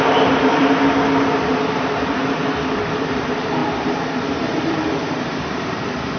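Steady vehicle-engine drone holding two tones over a rushing noise, slowly getting quieter.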